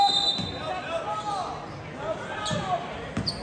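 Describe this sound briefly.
Basketball game in a gym: a ball dribbled on the hardwood court amid shouting and chatter from players and spectators, echoing in the hall.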